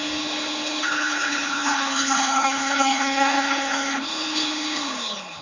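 Fein cordless oscillating multi-tool cutting through a wooden batten. It runs up to a steady buzz, takes on a harsher, rasping tone under load from about half a second in for roughly three seconds, then runs free briefly before it is switched off and winds down with a falling pitch near the end.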